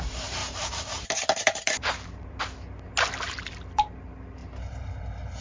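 Irregular scraping and rubbing strokes as acrylic paint is poured and worked out of a plastic cup onto a canvas. From about four and a half seconds in, faint steady tones sit under the noise.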